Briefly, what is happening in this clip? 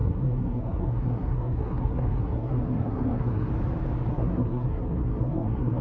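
E-bike ride noise at steady speed: a constant low rumble with a steady hum that holds its pitch.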